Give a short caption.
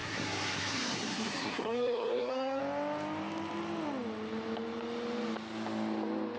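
Car engines revving hard as cars accelerate away.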